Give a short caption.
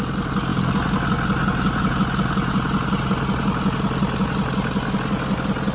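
Ford E450 Super Duty bus engine idling steadily under the open hood, with an even pulse.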